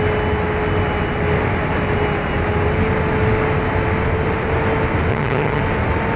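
Onboard audio from an AtomRC Penguin FPV plane in flight: the steady whine of its electric motors and propellers over a heavy rush of wind, the pitch creeping slightly higher in the second half.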